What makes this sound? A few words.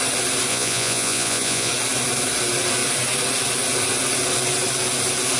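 pressure washer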